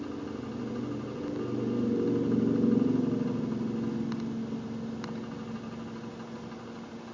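A low mechanical hum made of several steady pitched tones, swelling to its loudest about two and a half seconds in and then fading, with a couple of faint clicks.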